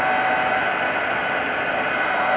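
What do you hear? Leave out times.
Embossing heat tool running, a steady fan whir with held whining tones, as it melts heat and stick powder under silver glitter.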